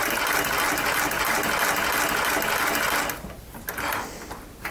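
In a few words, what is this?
sewing machine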